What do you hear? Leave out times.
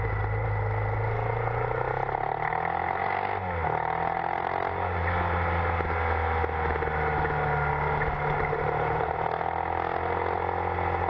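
Motorcycle engine running under way, its note rising and falling with the throttle on a winding road.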